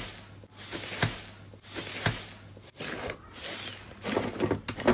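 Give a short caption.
Inflated orange slime being pressed, squeezed and kneaded by hand.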